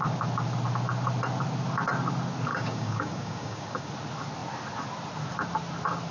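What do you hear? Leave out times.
New WIX spin-on oil filter being screwed onto the engine by hand, giving faint irregular clicks and scrapes. A low steady hum runs underneath.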